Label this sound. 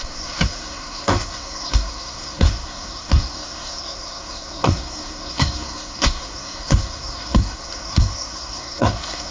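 chopping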